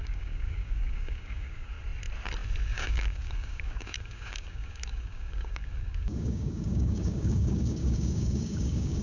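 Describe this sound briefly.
Jeep driving on an off-road trail: a steady low rumble of engine and drivetrain, with wind on the microphone and scattered sharp ticks.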